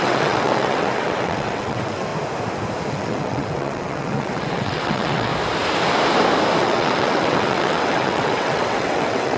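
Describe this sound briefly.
Small sea waves breaking and washing up a sandy shore.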